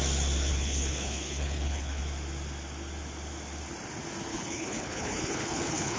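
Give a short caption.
Road traffic: diesel trucks and other vehicles passing close by.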